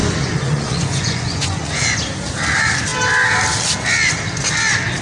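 Birds calling: a quick series of short calls in the second half, over a low steady hum.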